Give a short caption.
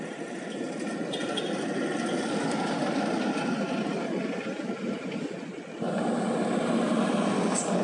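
Road traffic on a gravelly haul road: a dump truck's engine fading into the distance.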